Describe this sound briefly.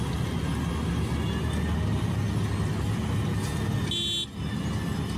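Wirtgen W 120 CF compact cold milling machine at work: a steady, loud drone of its diesel engine and cutting drum as the conveyor loads millings into a dump truck.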